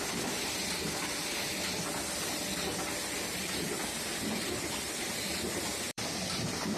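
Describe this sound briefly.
A single-colour Roland Miehle Parva offset printing press running steadily as it prints sheets of board, a dense, even mechanical noise.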